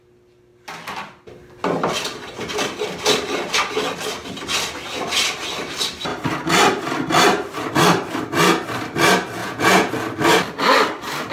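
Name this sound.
handsaw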